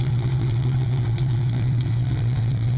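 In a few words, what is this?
truck exhaust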